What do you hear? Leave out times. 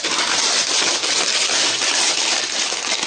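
Clear plastic film crinkling and rustling as it is peeled and pulled off a rotating spice rack.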